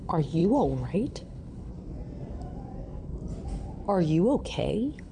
Speech > Solo speech
Are you alright? Are you ok?
Low female voice asking if someone is "alright" and "ok" as if after an accident
ok, Are-you-alright, are-you-ok, alright